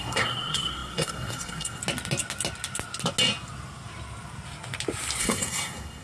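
Metal spatula clinking and scraping against an aluminium kadai while stirring spices in oil: a run of sharp clinks, with one loud clank about three seconds in.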